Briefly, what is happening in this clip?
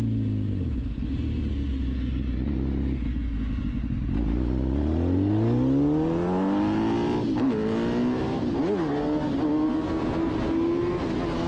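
Yamaha Raptor quad's swapped-in Yamaha R1 RN19 inline-four engine pulling hard under acceleration, its pitch climbing and falling back several times as it runs up through the gears.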